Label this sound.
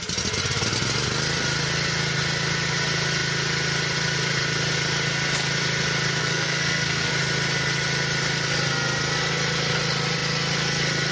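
lawn mower engine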